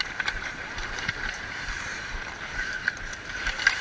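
Ice hockey skates carving and scraping on outdoor ice, with scattered sharp clicks of sticks hitting the puck and the ice, over a steady hiss.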